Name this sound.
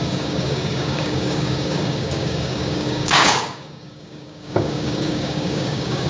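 nail gun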